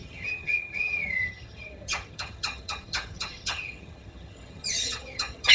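Indian ringneck parakeet calling: a short whistle that bends up and down in pitch, then a quick run of about seven sharp chirps, then two harsh screeches near the end, the last one the loudest.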